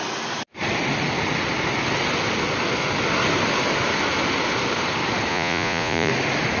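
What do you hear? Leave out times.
Floodwater of the swollen river rushing and churning over a weir.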